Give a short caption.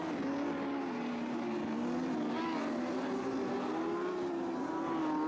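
Several Lightning Sprint race cars running together on a dirt oval. Their engines overlap, each pitch rising and falling again and again as the drivers accelerate and lift around the track.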